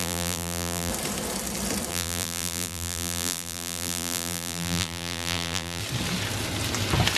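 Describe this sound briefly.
Diced onion and garlic sizzling in oil in a nonstick frying pan over high heat. A silicone spatula stirs them, with a few light clicks and scrapes against the pan.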